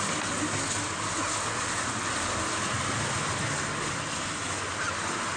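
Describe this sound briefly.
Hunslet J94 Austerity 0-6-0 saddle tank locomotive moving off light engine, giving a steady hiss of escaping steam over a low rumble.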